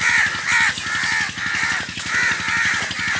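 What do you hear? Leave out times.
Crows cawing again and again, many short calls overlapping, over a steady low mechanical drone.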